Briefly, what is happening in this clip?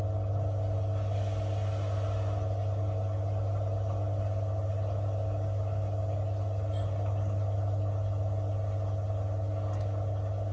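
Steady low electric hum from a Beko front-loading washing machine as its empty drum turns slowly.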